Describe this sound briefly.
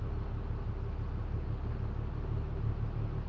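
Steady low drone of running machinery.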